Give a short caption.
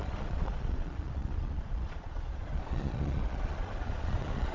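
Bajaj Pulsar motorcycle riding along a rough dirt track: the engine runs steadily under a dense low rumble, with no clear breaks or revs.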